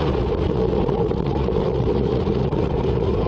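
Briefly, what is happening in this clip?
Wooden roller coaster train running at speed along its track: a steady, loud rumble and clatter of the wheels on the wooden structure, with wind on the microphone.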